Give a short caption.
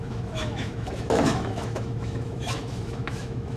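Karate form performed barehanded: sharp slaps and smacks of hands striking hands and body, irregular and sometimes in quick clusters, over a steady electrical hum.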